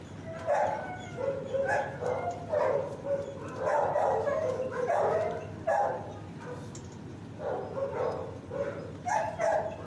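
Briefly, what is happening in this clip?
Dogs barking over and over in runs of short calls, with brief quieter pauses between the runs.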